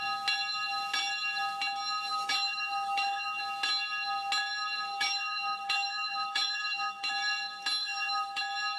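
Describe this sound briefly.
A church bell rung from a tower, struck over and over in quick succession with its tone ringing on between strokes.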